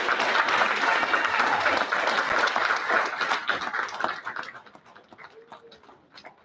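A congregation applauding. The applause dies away about four and a half seconds in, leaving a few last scattered claps before it stops.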